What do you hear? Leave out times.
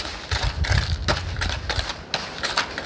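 A metal spoon stirs and scrapes a gritty mix of sand and worm castings around a plastic basin: rapid scratching and clicking of grit against the plastic.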